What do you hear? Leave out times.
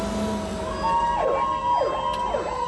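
Emergency vehicle sirens.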